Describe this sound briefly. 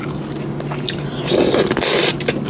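Close-miked eating: biting and chewing crawfish and corn on the cob.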